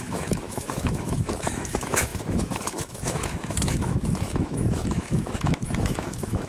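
Hoofbeats of a Tennessee Walking Horse galloping on a dirt and gravel trail: a rapid, continuous drumming of hooves.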